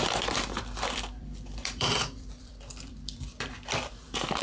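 Plastic candy bag crinkling as it is handled and cut open with scissors, in irregular rustling clusters, with one sharp click about two seconds in.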